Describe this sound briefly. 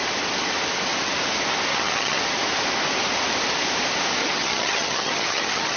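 Heavy rain pouring steadily onto pond water and the concrete pond walls: an even, unbroken hiss of dense rainfall.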